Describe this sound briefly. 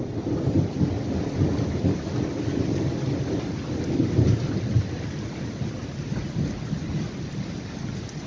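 Steady rain falling.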